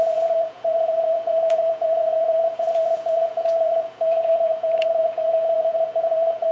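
Morse code (CW) from a Flex 5000 ham transceiver: a single steady beep keyed on and off in dots and dashes.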